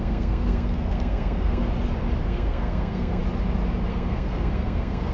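Steady low drone of a passenger train idling at the platform, its diesel engine running with an even hum, with faint passenger chatter over it.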